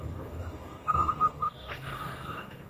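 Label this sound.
bird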